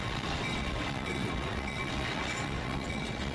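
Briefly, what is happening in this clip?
Diesel locomotive and a string of tank cars rolling slowly through a rail yard, with a steady low rumble and wheel clatter.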